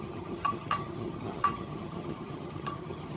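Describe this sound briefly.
A steel bricklaying trowel taps a red clay brick down into its mortar bed.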